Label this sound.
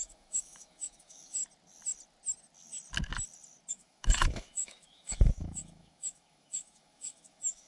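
bird nestlings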